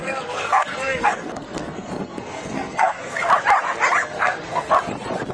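Flyball dogs barking and yipping in quick runs of high yips, one burst near the start and a denser burst from about two and a half seconds in.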